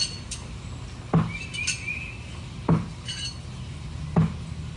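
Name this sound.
throwing knife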